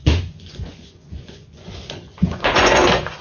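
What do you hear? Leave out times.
Paper envelope being slit open with a small knife.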